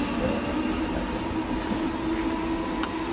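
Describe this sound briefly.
Class 315 electric train pulling away, its traction motors giving a steady whine that rises slowly in pitch as it gathers speed, with a few faint clicks.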